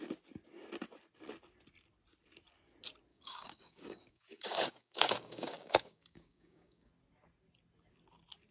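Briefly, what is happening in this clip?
Close-miked crunching and chewing of freezer and humidifier frost, in irregular runs of crisp crunches with short pauses between mouthfuls.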